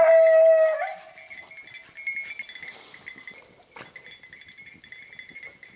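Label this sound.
dog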